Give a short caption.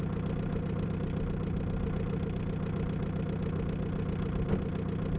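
Seat León 1M 1.9 TDI diesel engine idling steadily.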